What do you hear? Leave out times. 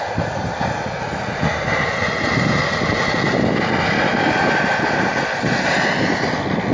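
Radio-controlled model helicopter (Mobb PowerCat) flying with its JetCat PHT3 model turbine engine and rotor running: a steady turbine whine and rotor noise.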